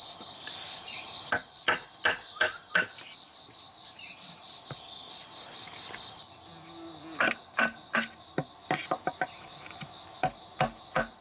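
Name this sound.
drill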